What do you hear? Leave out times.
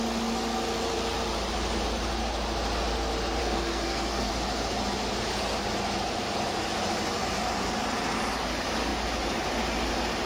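2017 Detroit Diesel DD15 inline-six diesel engine running on a test run, idling steadily.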